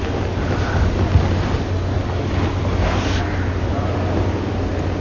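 Steady hiss with a low hum underneath.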